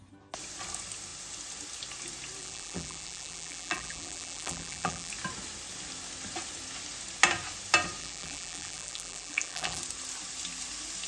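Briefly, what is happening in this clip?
Tofu, onion and garlic sizzling in hot oil in a nonstick frying pan: a steady hiss, with scattered sharp clacks of a spatula stirring and scraping against the pan.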